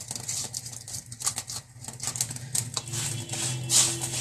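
A silicone spatula scraping and tapping as chopped strawberries are pushed from a plastic bowl into a pan of strawberry purée and sugar: a run of irregular soft clicks and scrapes over a low steady hum.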